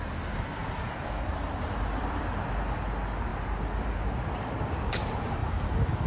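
City street traffic noise, a steady low rumble of passing cars, with a single sharp click about five seconds in.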